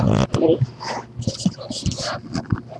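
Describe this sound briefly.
A few sharp clicks of fingers handling Lego bricks on a toy gumball machine, with a short spoken word between them.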